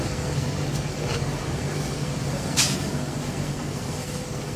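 Steady low hum of vending-machine cooling units mixed with street traffic noise, with one brief sharp noise about three seconds in and a fainter one just over a second in.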